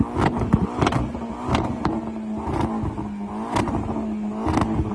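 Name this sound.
car exhaust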